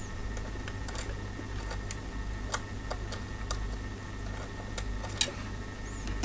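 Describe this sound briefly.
Small metal clicks and taps as a binding post, its locking washer and nut are worked by hand into the instrument's metal front panel, a tight, fiddly fit.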